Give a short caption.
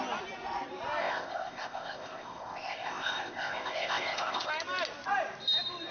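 Players' voices calling and chattering on a small football pitch, picked up faintly by the field microphone.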